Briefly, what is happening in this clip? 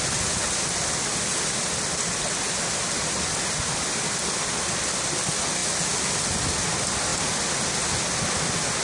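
Heavy wind-driven rain from a severe squall line, pouring as a steady, dense hiss.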